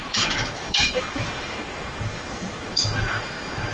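A spoon clinking against a glass bowl while salsa is scooped out. There are four sharp clicks, and the third has a brief high ring.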